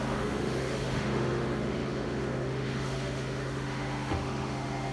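John Deere riding lawnmower engine running steadily, having just caught after a stubborn cold start.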